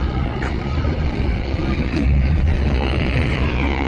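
Street ambience: a steady low rumble of road traffic with wind buffeting the microphone, and faint voices in the background.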